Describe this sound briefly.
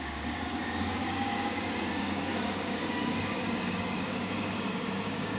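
Motor grader's diesel engine running steadily as the grader drives along the road, with a low steady drone.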